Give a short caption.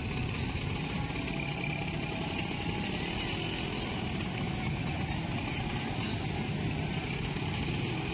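Several motorcycle engines running at low speed in stop-and-go traffic, a steady mix of engine noise.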